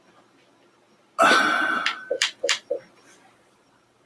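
A short breathy exhale about one and a half seconds in, followed by two sharp clicks and a few soft knocks.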